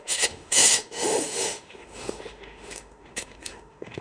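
Person slurping instant noodles from the cup with chopsticks: four loud sucking slurps in the first two seconds, then quieter chewing with small wet mouth clicks.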